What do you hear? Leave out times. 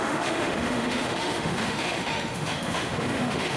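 Passenger coaches of an intercity train rolling past close by, their wheels clattering steadily over the rail joints.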